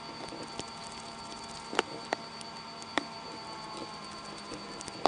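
Small, irregular clicks and ticks as a freshly lubricated rotary potentiometer is handled and its shaft is turned back and forth by hand to work the lube in, with a louder clatter of knocks near the end.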